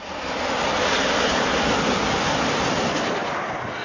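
A steady rushing noise, like wind or surf, that swells up in the first half-second and eases off slightly near the end.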